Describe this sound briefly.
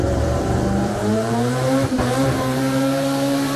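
Four-cylinder 4G63 drag-car engine revving up on the starting line.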